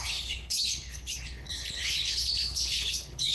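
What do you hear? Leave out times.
Fischer's lovebirds calling: a rapid, continuous run of high-pitched shrill chirps and squawks, overlapping with hardly a pause.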